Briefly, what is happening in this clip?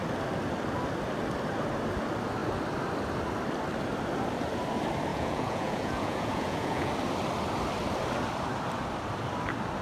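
Shallow river water rushing steadily over stones and a low weir, an even unbroken rush.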